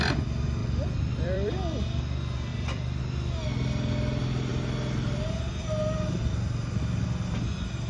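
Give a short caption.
Engine of a shed mover running as it pushes a portable building.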